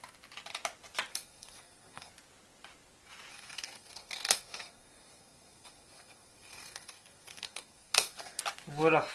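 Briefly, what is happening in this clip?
Scissors snipping through thin pizza-box cardboard, in several short runs of cuts with pauses between.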